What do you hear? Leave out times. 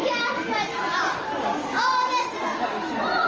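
Crowd chatter, many adults' and children's voices talking and calling out over one another.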